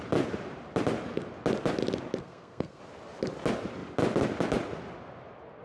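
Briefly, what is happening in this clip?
Scuba 25-shot firework cake firing its shots.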